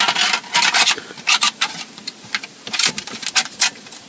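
Short plastic and sheet-metal clicks, scrapes and rattles as an aftermarket car stereo head unit is handled and fitted into its metal mounting bracket. They come irregularly, several in the first second or so and a sharp pair near the end.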